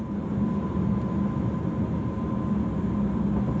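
Steady low rumble of road and engine noise inside a moving car's cabin, with a faint steady whine over it.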